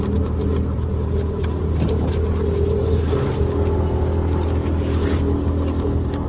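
Motorcycle engine running steadily at a constant pitch as the bike is ridden along a wet road. A couple of brief hissing rushes come about three and five seconds in.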